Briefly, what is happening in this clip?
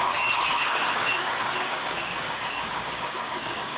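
Remote-control Thomas the Tank Engine toy train running on its track: a steady hiss with a faint, wavering high whine.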